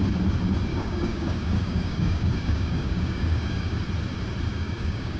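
A freight train's loaded open wagons rolling along the track, a steady rumble of wheels on rails.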